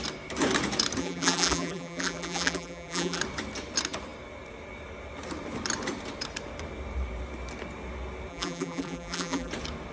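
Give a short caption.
Shoe outsole stitching machine sewing a rubber lug sole to a boot, with quick, irregular mechanical clacks of its stitching strokes.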